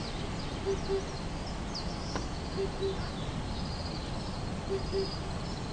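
Oriental cuckoo giving its low double hoot, po-po, three times about two seconds apart. Other small birds twitter faintly and high in the background.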